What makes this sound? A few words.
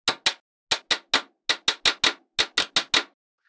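magnetic balls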